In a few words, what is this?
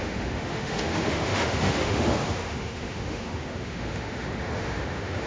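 ocean waves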